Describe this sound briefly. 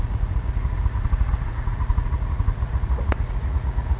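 Snowmobile engine running in a steady low rumble, heard from on board.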